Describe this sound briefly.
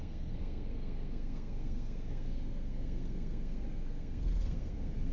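Bus engine running under way, heard inside the passenger saloon, with the heavy rumble of a burst turbo exhaust.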